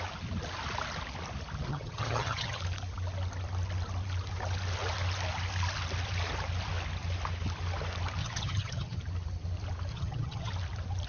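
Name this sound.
sea waves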